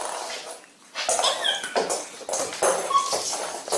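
A crawling baby's short, high squeaks and breathy noises, with faint rustling between them.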